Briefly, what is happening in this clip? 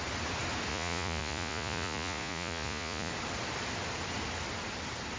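Steady rain falling, with low rumbles of thunder rolling in and out.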